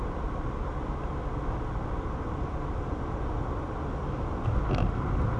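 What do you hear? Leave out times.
Road noise inside a car's cabin at highway speed: a steady low rumble of tyres on pavement.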